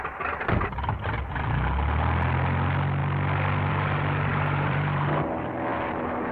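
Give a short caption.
Single-engine light aircraft's piston engine being started by hand at the propeller: irregular sputtering coughs.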